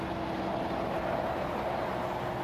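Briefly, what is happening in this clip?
Truck crane's diesel engine running steadily, with a hydraulic whine that shifts slightly in pitch as the boom and felling grapple move.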